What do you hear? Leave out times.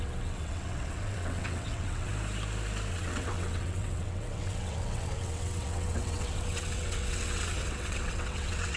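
Hitachi hydraulic excavator's diesel engine running steadily under load, with irregular scrapes and knocks as the bucket presses and drags across wet mud.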